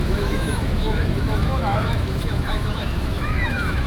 嘉興公園, 大安區, Taipei City - The elderly and children
in the Park, The elderly and children, Traffic Sound, Bird calls